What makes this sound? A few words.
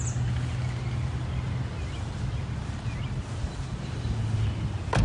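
car door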